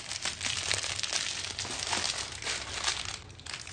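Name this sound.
plastic wrap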